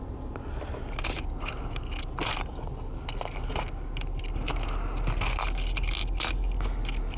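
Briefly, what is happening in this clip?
Small metal crimp rings and a plastic hose-barb fitting being handled: a scatter of light clicks and taps.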